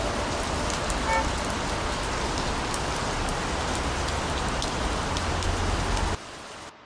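Steady rain falling, with scattered droplet ticks over an even hiss and a low rumble underneath. It drops away in two sudden steps near the end.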